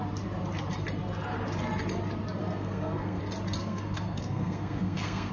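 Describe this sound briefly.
Boiled spiny gourd being mashed by hand on a ceramic plate: faint soft squishing with scattered light clicks, over a steady low hum.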